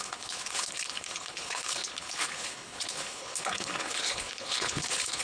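Dry rustling and crackling with many irregular sharp clicks.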